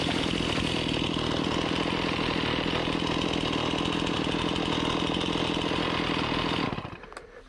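Gas chainsaw running steadily as it cuts through a tangle of vines and brush, then stopping abruptly about seven seconds in.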